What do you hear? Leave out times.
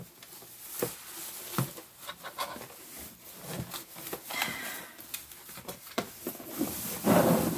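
A cotton canvas drawstring bag rustling and rubbing as a heat press is pulled out of it, with scattered light knocks of the hard plastic press and its cord.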